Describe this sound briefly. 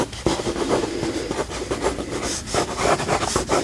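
Pencil sketching on a paper sketch pad: quiet scratchy strokes in short runs, with a few sharp clicks along the way.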